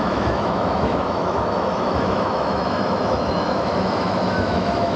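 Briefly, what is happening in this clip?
Interior of a Bombardier Flexity 2 light rail tram in motion: a steady running rumble from wheels and drive.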